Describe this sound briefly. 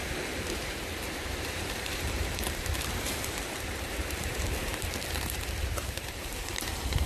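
Tomahawk beef steak grilling over a fire: a steady sizzling hiss with frequent sharp crackles and pops, and a faint low rumble underneath.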